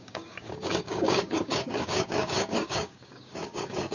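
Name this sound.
hand saw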